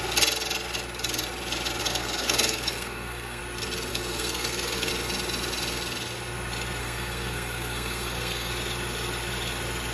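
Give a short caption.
Wood lathe turning a bamboo, epoxy resin and coloured-pencil blank: a tool cuts in several passes with short pauses between them.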